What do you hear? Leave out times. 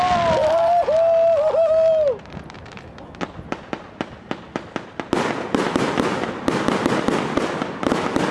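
Fireworks display.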